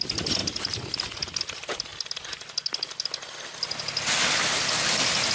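Crunching footsteps in snow, then a rush of rustling noise from about four seconds in as the fabric of a paramotor wing sweeps over the microphone.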